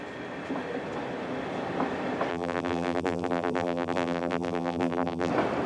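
Intercity passenger train rolling slowly along the adjacent platform track, its wheels clicking irregularly over rail joints and points, growing steadily louder.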